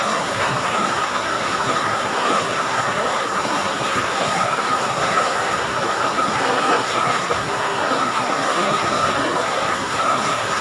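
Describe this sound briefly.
River rapids rushing steadily over rocks, with a thin high tone running through the noise.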